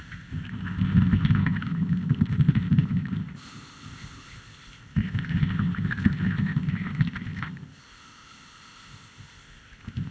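Scuba diver breathing through a regulator underwater. Long exhales of bubbles, bubbling and crackling, alternate with a shorter airy hiss from the regulator on each inhale, once about a third of the way in and again past two-thirds.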